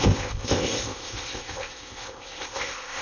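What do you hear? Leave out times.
Rustling of a disposable absorbent pet pad being unfolded and spread on a tiled floor, with a couple of dull thumps.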